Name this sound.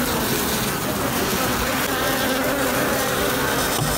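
bees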